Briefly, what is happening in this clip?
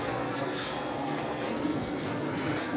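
Motor-driven water grinding stone running, with a steel knife blade held against it to smooth its faces: a steady hum under a grinding hiss.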